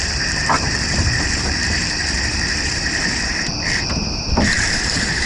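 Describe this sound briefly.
A steady chorus of night insects chirping at several pitches.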